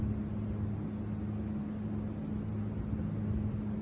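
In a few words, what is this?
hum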